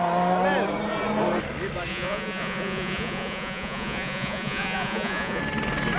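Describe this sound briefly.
Rally cars' engines at full stage pace.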